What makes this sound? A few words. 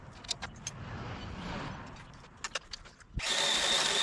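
power saw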